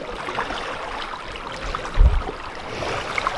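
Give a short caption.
Lake water lapping and splashing as a canoe is paddled, with small scattered splashes throughout.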